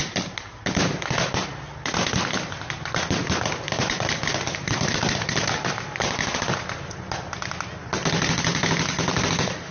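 Rapid blank gunfire, with strings of sharp cracks and dense machine-gun volleys, over the steady engine of an M4 Sherman tank driving past.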